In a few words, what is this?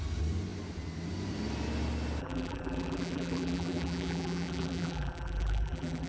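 truck engine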